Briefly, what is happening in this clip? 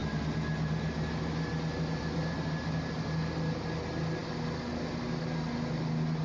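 CrossCountry Voyager diesel multiple unit pulling away.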